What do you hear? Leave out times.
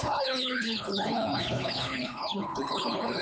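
Chickens clucking, with quick high peeps repeating over and over and low voices underneath.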